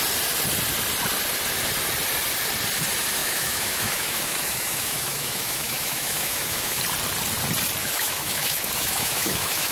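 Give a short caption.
Muddy floodwater rushing and churning as it pours into a storm-drain culvert, a steady wash of water noise mixed with rain.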